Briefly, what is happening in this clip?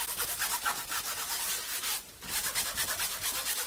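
A rag rubbed back and forth over stretched canvas, smearing and blending wet blue paint.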